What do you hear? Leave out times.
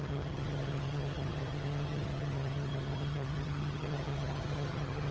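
Steady helicopter cabin noise in flight: an even low drone from the engine and rotor, with faint steady high tones above it.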